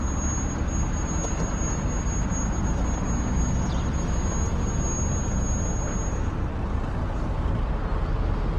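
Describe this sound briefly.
Steady low rumble of motor vehicle noise.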